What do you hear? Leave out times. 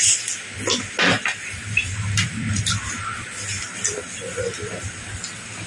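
Eating at the table: scattered sharp clicks and light clinks of hands and utensils against a plate.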